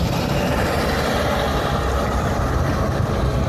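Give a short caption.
School bus engine running as the bus drives past.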